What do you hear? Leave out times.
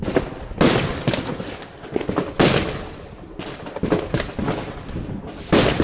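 Fireworks going off: a rapid, irregular run of sharp bangs and pops.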